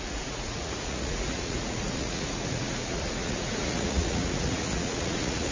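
Steady rushing noise of sea surf breaking on a rocky shore, with a single low thump about three and a half seconds in.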